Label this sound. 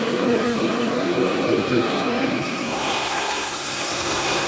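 shop vacuum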